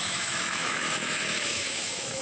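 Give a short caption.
Radio-controlled model helicopter flying low and setting down, with a steady high whine from its motor and rotor head.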